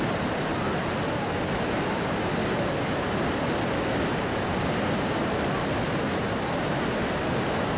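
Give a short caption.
Yangtze River in spate rushing through rapids: a loud, steady rush of churning white water.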